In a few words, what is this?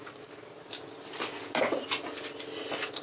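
spoon and bowl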